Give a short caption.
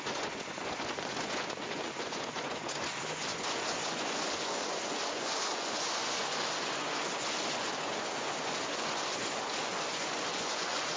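Motorboat running at speed: a steady rush of wind on the microphone and water and spray against the hull.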